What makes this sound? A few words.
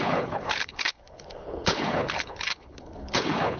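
rifle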